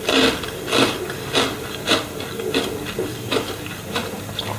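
Crunchy chewing of a mouthful of sugar charcoal (carbón dulce), a hard, porous sugar candy: short crunches about every half-second, growing fainter as the piece is chewed down.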